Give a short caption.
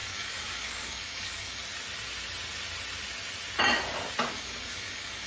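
Cubed chicken thigh sizzling as it browns in a large pan with onion, tomato and spices, stirred and scraped with a silicone spatula.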